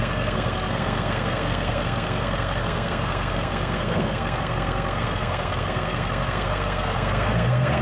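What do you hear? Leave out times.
Heavy-duty pickup truck's engine idling steadily.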